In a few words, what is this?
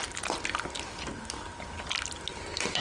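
plastic bag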